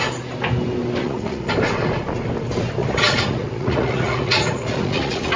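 Fishing boat's engine running steadily, with a few scattered knocks and clatters on deck.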